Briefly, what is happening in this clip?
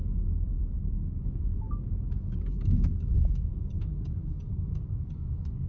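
Steady low rumble of engine and road noise inside a moving car's cabin.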